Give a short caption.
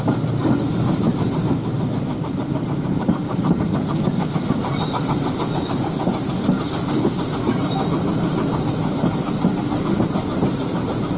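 Steam-hauled passenger train behind a 0-6-0 saddle tank locomotive, heard from an open carriage window: a steady rumble of wheels on the rails.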